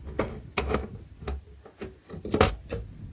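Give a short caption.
Handling noises of a 2.5-inch hard drive being fitted into a PC case: scattered light clicks and knocks.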